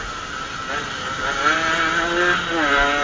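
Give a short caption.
Dirt-bike engine heard from the rider's own onboard camera.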